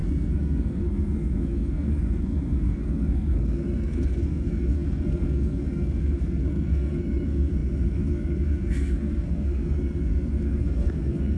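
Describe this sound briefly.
Steady low rumble of a vehicle in motion, heard from inside, unchanging throughout.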